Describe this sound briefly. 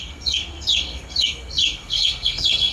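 Baby chicks peeping.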